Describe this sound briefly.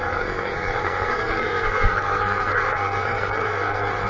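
Motorized bicycle's small engine running under way.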